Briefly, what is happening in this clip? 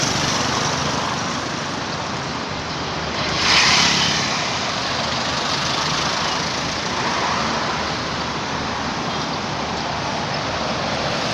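Road traffic noise.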